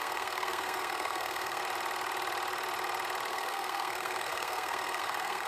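Film projector running, a steady mechanical whir that holds unchanged throughout.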